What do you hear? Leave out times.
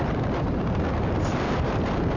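Amtrak passenger train moving through the rail yard.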